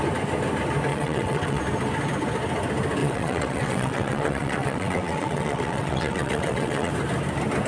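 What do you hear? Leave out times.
Combine harvester running under load, heard from the operator's seat: steady engine and threshing-machinery noise as the header and reel cut lodged, flattened paddy.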